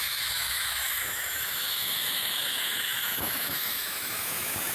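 Pneumatic oil extractor hissing steadily as compressed air rushes through it, drawing used engine oil from the car into its see-through collection chamber. A few faint clicks sound about three and a half seconds in.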